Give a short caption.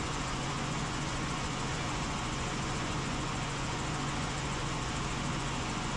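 Helicopter running steadily: a constant loud drone of engine and rotors with a strong low hum.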